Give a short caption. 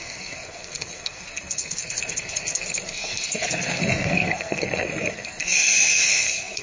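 Scuba diver breathing through a regulator underwater.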